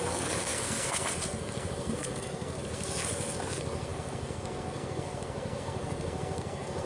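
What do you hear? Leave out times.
Water splashing and streaming off a cast net as it is hauled out of a shallow pond.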